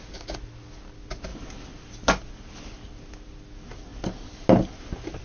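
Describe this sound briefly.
Small ticks and taps of a paintbrush dabbing paint onto an MDF box.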